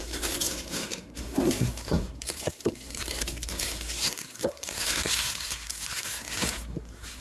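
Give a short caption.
Clear plastic bag crinkling and rustling as a pot wrapped in it is handled and pulled out of a cardboard box.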